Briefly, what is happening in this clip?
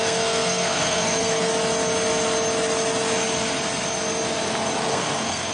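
Blade 450 electric RC helicopter spooling up.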